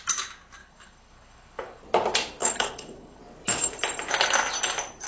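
Steel engine case bolts clinking and clattering against each other and the metal workbench as they are handled and set down, with a louder clank about two seconds in and a burst of rattling, ringing clinks near four seconds.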